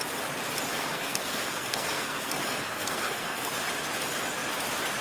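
Power loom running while it weaves blanket fabric: a loud, steady mechanical clatter with faint regular ticks in it.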